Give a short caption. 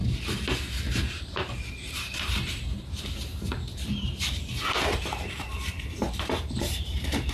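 A sheet of origami paper being folded and creased by hand on a tabletop: soft, irregular rustling and rubbing with sharp paper crackles.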